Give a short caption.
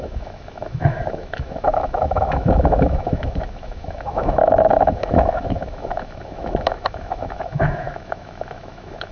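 Muffled underwater noise heard through a GoPro's waterproof housing.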